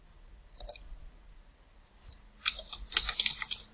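A single computer mouse click about a second in, then a quick run of keyboard keystrokes in the second half as a short word is typed.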